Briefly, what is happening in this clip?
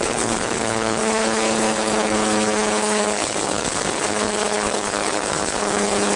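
Model aircraft's motor and propeller running in flight, heard from on board over a steady rush of wind. The hum steps up and down in pitch as the throttle changes and drops away briefly a few times.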